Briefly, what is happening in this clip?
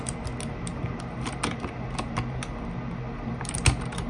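Keys of a Keychron K8 Pro mechanical keyboard clacking in irregular bursts of a few strokes each, with pauses between.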